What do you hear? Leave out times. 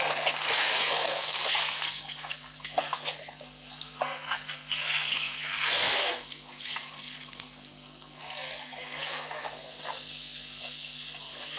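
African elephants wading and splashing in a shallow waterhole: bursts of splashing and sloshing water that swell and fade, with a few sharp slaps. A steady low hum runs underneath.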